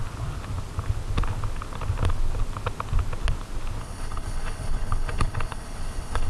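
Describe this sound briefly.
Fat-tyre mountain bike riding over a leaf-strewn dirt trail: a steady low rumble with frequent irregular clicks and rattles as the bike jolts over the ground.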